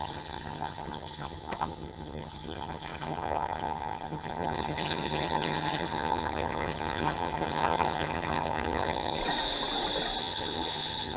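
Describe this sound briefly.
A scuba diver's breathing, recorded underwater.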